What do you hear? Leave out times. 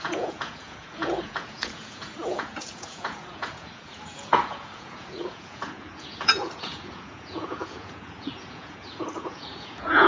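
Frogs croaking.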